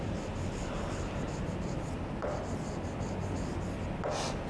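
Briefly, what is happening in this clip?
Stylus rubbing across the screen of an interactive whiteboard as a word is handwritten, over a low steady hum.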